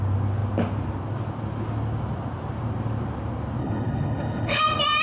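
A toddler's two loud, high-pitched squeals about four and a half seconds in, with a short third one just before the end, over a faint steady outdoor hum.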